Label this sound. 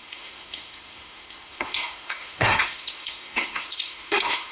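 footsteps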